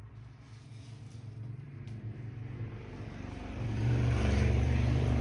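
A motor engine running with a steady pitch, growing steadily louder and becoming a loud drone about three and a half seconds in.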